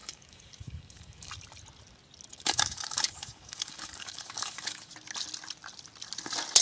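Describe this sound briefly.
Hands and fish splashing and squelching in a shallow, water-filled mud hole as live fish are grabbed out of it, with irregular sharp splashes and sloshes throughout.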